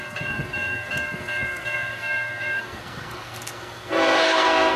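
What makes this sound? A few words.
locomotive horn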